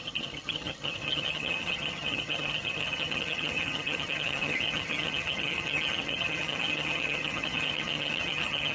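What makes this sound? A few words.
gas burner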